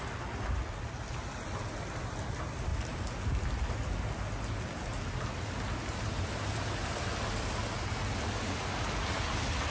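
Heavy, wet snow falling, a steady hiss much like light rain, with an uneven low rumble underneath.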